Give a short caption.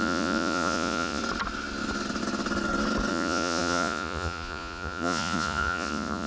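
Two-stroke dirt bike engine revving up and down again and again while riding, with knocks and clatter from the rough trail.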